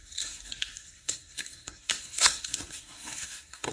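Rustling and a scattering of sharp clicks and snaps as a cardboard sleeve held shut with tape is pulled apart and the plastic card toploaders inside are handled.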